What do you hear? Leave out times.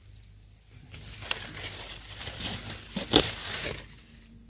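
Close-up rustling and crunching of leafy mustard greens being picked by hand, with sharp snaps as stalks and leaves break off.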